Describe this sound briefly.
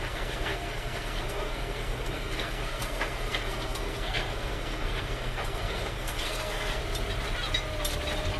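Massey Ferguson 5713S tractor engine running steadily under load while pulling a four-furrow plough through stubble, with scattered clicks and rattles.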